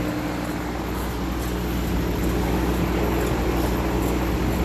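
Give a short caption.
Steady humming buzz of a CO2 laser engraver's support equipment running together: its small electromagnetic air compressor for the air assist, the water-cooling pump and the exhaust fan, while the machine engraves.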